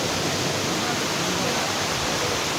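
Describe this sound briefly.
Steady rush of a waterfall and water running over boulders into a rocky pool.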